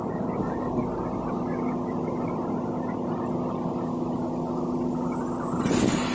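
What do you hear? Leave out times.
HD 99 tandem road roller's diesel engine running steadily while compacting fresh asphalt.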